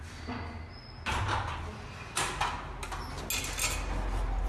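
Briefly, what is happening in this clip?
Footsteps and handling knocks at a glass entrance door.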